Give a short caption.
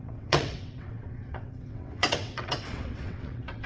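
Sharp metallic clicks and knocks from hand tools and strut hardware being handled while a hood gas strut is fitted. There are a few separate knocks.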